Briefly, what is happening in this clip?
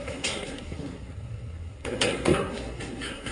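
Clicks and light knocks of a screwdriver being handled at the sheet-metal cabinet of a heat pump outdoor unit while its panel screws are taken out.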